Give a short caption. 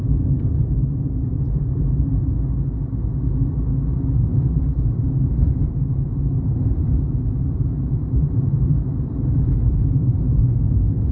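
A car driving steadily on a paved road: a continuous low engine and tyre rumble with a steady hum.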